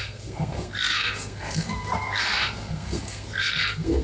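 A sow breathing hard through her nose while restrained for artificial insemination. There are four short, rhythmic huffs, each about half a second long and roughly a second and a quarter apart.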